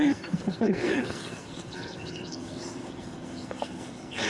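Songbirds chirping in short, quick, high phrases, fairly faint, after a brief bit of human voice in the first second.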